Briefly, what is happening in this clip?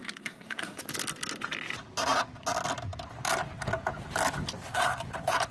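Stiff insulated wires being handled inside a metal electrical panel: a dense, irregular run of rustles, clicks, taps and scratches as the wires are bent and knock against the cabinet and the plastic breakers.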